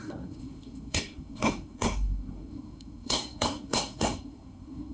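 About seven sharp metallic clicks and snaps from a titanium framelock folding knife being worked by hand, some in quick pairs, with a soft low thump about two seconds in.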